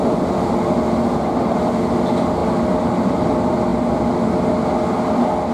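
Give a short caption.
Interior of a Class 465 Networker electric multiple unit running at speed: continuous wheel-and-rail rumble with steady humming tones.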